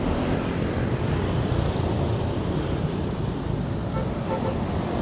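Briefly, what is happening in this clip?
Street traffic heard from a moving bicycle: motorcycle and car engines running and passing close, over a steady road noise.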